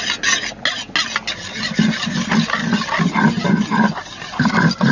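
Flat metal spatula stirring raw eggs and chilli powder in a steel bowl, scraping and clinking against the metal in quick repeated strokes.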